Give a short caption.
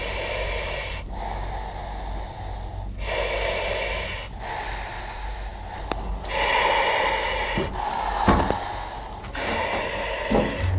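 A firefighter breathing steadily through a self-contained breathing apparatus (SCBA) mask.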